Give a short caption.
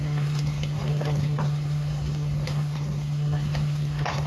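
Fish pakoras deep-frying in hot oil over a high flame, giving a steady crackling sizzle. Scattered sharp metal clinks come from a steel slotted spoon and a wire spider strainer as the pieces are scooped out.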